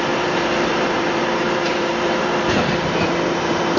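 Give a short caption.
Hole punching and logo making machine on an LPG gas cylinder production line running with a steady mechanical hum.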